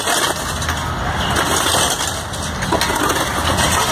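A long-handled digging tool striking and scraping into hard, dry dirt, four strikes a little over a second apart.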